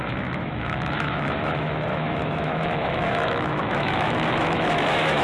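Motocross motorcycles' engines revving and running on the dirt track, the wavering engine notes growing a little louder in the second half.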